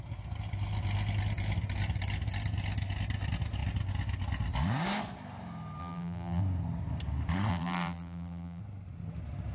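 Chevrolet C7 Corvette Stingray's 6.2-litre LT1 V8 with a big aftermarket cam and a Z06 factory exhaust, idling with a lumpy, pulsing beat. It is blipped twice, about five seconds in and again a little before eight seconds, each rev rising in pitch and dropping back to idle.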